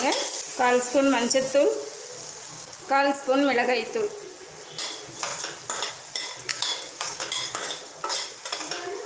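Diced carrot and beans sizzling in oil in a stainless steel kadai while a metal spoon stirs them, scraping and clicking against the pan many times, mostly in the second half.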